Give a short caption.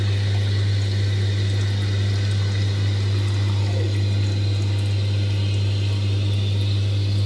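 Toilet cistern refilling through a Siamp inlet valve after a flush: a steady hiss of inflowing water over a steady low hum.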